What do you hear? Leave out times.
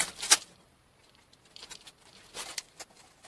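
Nylon zip ties ratcheting as they are pulled tight through chicken wire and a plastic bin wall, in several bursts of rapid clicking, with the wire mesh rattling as it is handled.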